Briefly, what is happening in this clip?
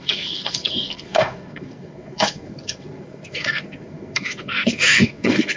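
Hard plastic and circuit-board handling noises: scattered clicks, light knocks and short scrapes as a laptop's bottom case and bare motherboard are picked up, shifted and set down on a table.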